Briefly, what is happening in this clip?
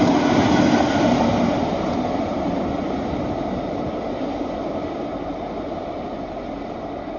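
Class 67 diesel locomotive and its train of Pullman coaches passing close by. The locomotive's low engine drone comes up first.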